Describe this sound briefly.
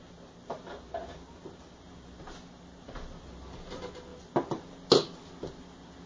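Hand-tool handling around an opened cassette deck: scattered light clicks and knocks as wire cutters are picked up and brought to the deck's wiring.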